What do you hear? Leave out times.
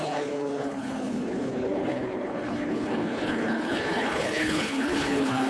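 Several lightning sprint car engines running together on a dirt oval, their pitches rising and falling as the cars speed up and back off.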